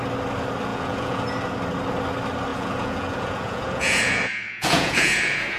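Soundtrack drone under the end credits: a steady noisy rumble with a low hum, broken about three and a half seconds in by a short hiss, a brief drop-out and a sharp hit, followed by a tone that slowly falls.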